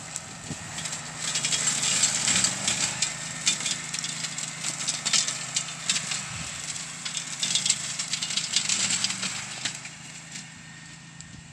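A Canycom CMX 227 4WD ride-on brush cutter's engine runs steadily while its blade chops through dense woody scrub, with many sharp cracks and snaps of stems being cut. The sound grows fainter near the end as the machine moves away.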